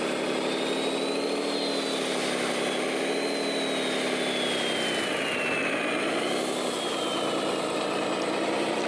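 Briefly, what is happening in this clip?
Engine sound of radio-controlled construction models.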